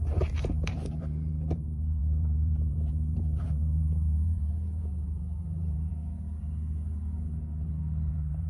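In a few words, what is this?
camera handling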